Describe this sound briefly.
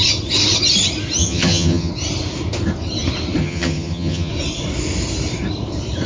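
Hands working a panel frame loose on a solar inverter's sheet-metal case.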